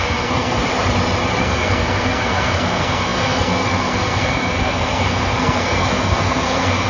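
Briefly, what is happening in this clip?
A GB Railfreight Class 66 diesel locomotive, with its two-stroke V12 engine, sounds two short, loud blasts on its two-tone horn as it approaches.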